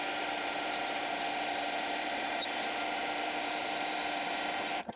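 Metal lathe running steadily in a higher gear with a gear whine, its chuck spinning as it turns down a replacement stepper motor shaft. The sound cuts off suddenly about five seconds in.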